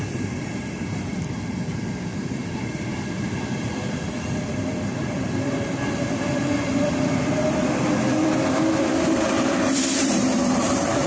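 ETR 500 Frecciarossa high-speed electric train pulling out and gathering speed past the platform: steady rolling noise from wheels and carriages, joined by an electric whine that edges up in pitch as it accelerates. It grows louder and is loudest about nine and a half seconds in, as the power car goes by.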